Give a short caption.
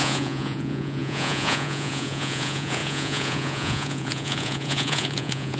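Rustling and crackling handling noise on a handheld camera's microphone, with gusts of wind, over a steady low hum.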